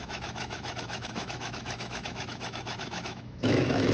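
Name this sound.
whisk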